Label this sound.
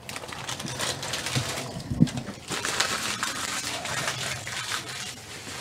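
card handling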